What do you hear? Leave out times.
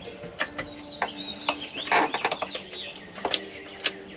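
Hand tools clinking and knocking against the metal of the rear shock mount and axle as a bolt is worked loose.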